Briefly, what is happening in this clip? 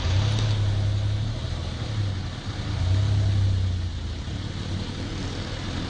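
Fire engine aerial ladder truck's diesel engine running steadily while the ladder's hydraulics are worked.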